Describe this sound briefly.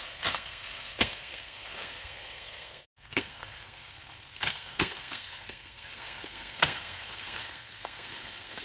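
Grass being cut by hand.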